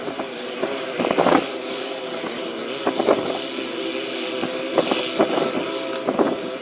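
A vehicle running with a steady low drone, broken by irregular sharp clanks and knocks, the loudest about a second in.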